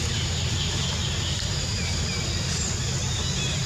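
Outdoor ambience: a steady high insect buzz with a few short bird chirps over a low steady rumble, and one faint click about one and a half seconds in.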